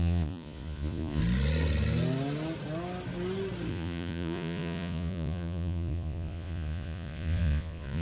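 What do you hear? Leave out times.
Off-road competition vehicle's engine being revved again and again, its pitch rising and falling with each blip of the throttle.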